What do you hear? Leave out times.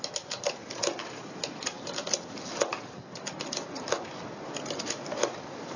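UPLULA magazine loader clicking and snapping as 9mm cartridges are pushed one after another into a Smith & Wesson M&P9 pistol magazine, with brass cartridges clinking in the hand.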